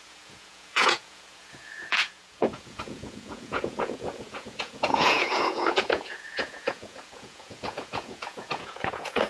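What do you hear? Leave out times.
A cloth rubbing polish over a clear plastic pinball cover to buff out scratches. Scattered sharp clicks and knocks as the plastic is handled.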